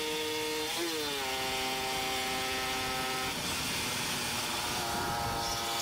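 Suzuki Satria 120 S two-stroke engine with an aftermarket side exhaust, running hard under way. About half a second in, the pitch falls and settles lower as it shifts up a gear. A little past halfway the engine note drops away for about a second and a half, then comes back.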